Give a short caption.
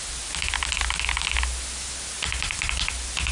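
Typing on a KBDFans KBD67 Lite R2 mechanical keyboard rebuilt with a replacement PCB and a mute silicone gasket.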